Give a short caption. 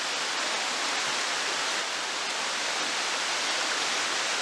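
Waterfall splashing down over rock ledges: a loud, steady rush of falling water.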